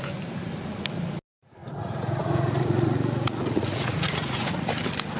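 A motor vehicle's engine running steadily in the background. The sound cuts out completely for a moment about a second in, then the engine hum comes back louder.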